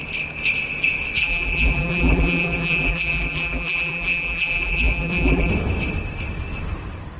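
Sleigh bells shaken in a steady rhythm, about three shakes a second, over a low rumble that swells twice. The bells fade out near the end.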